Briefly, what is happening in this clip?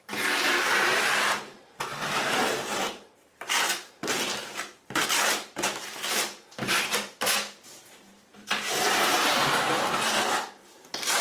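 Metal broad knife scraping and spreading thinset mortar against a tile edge, in many short strokes and two longer drawn-out scrapes.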